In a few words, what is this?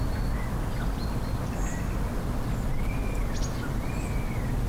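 birds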